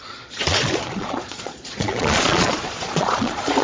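Kayak paddle strokes: water splashing and trickling off the paddle blade, starting about half a second in and going on in irregular splashes.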